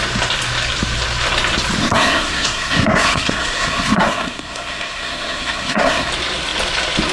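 Chef's knife cutting through andouille sausage onto a wooden cutting board: four sharp knocks spread through the middle, over a steady sizzle of onions, peppers and garlic frying in a pot.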